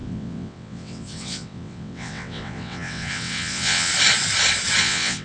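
Aerosol adhesive holding spray hissing out of the can onto a wig's lace at the hairline: a short spurt about a second in, then a longer spray of about three seconds, louder in its second half, that cuts off sharply near the end.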